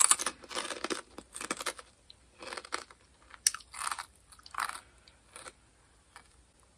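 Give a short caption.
Crunchy snack chips being bitten and chewed close to the mic.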